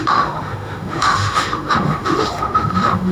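Hand kneading flour and milk into dough in a stainless steel bowl: irregular soft scrapes and light taps of fingers and dough against the metal.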